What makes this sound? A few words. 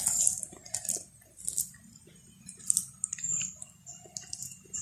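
chewing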